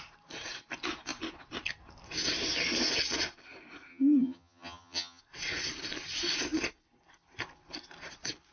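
Close-up eating sounds: crisp bites and chewing of sauce-coated vegetables pulled off a wooden skewer, with many small wet clicks. There are two hissing stretches of about a second each, and between them a brief low hum, the loudest sound.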